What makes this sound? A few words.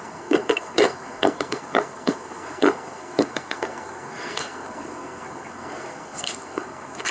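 sign language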